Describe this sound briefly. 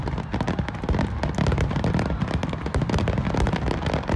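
Fireworks finale barrage: many aerial shells bursting in rapid, overlapping succession. The bangs and crackles are packed closely, over a continuous low rumble, with no break.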